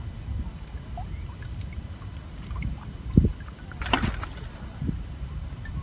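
Wind rumbling on the microphone, with a low thump about three and a half seconds in and a brief rustle just after it.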